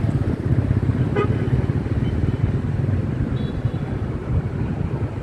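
Steady street traffic of motorbikes and cars running around a roundabout, with a short horn toot about one and a half seconds in.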